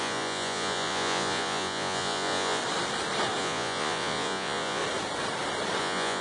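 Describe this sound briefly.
Ocean surf breaking on a rocky granite shore and surging into a narrow rock chasm.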